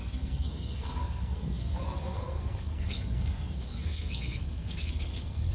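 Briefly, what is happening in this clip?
Small birds chirping and twittering outdoors.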